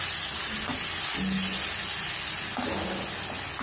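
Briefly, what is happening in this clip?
Onion and green-chilli paste (ulli karam) sizzling steadily as it fries in oil in an earthen pot. A steel spoon stirs it, with a few light scrapes and taps against the pot.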